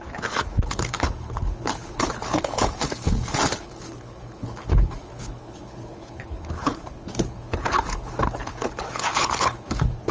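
Crinkling, crackling rustle of packaging and cardboard handled in irregular spurts as a sealed box of hockey trading cards is opened and its packs pulled out, over a faint low hum.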